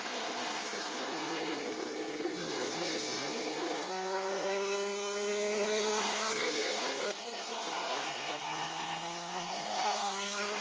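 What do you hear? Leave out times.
Kawasaki 750 H2 two-stroke triple motorcycles riding past one after another, their engines rising and falling in pitch as they rev through the gears and go by. The sound breaks off abruptly a few times as one pass gives way to the next.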